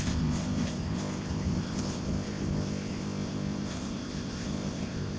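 Steady low background rumble, with faint short high chirps or ticks now and then.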